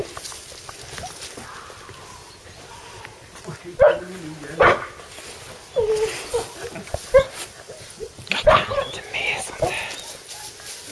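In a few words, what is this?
dog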